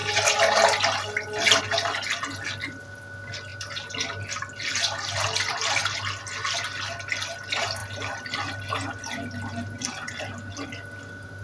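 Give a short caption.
Wire whisk stirring a milk pudding mixture in a stone-coated pot.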